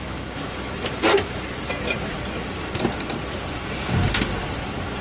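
Low steady hum of the towboat's twin outboard engines running, with a sharp knock about a second in and a dull thump with a click about four seconds in.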